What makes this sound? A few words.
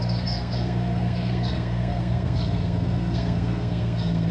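engine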